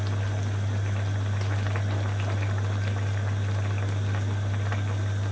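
Beef mince stew simmering in a pot: soft bubbling and small pops, over a steady low hum.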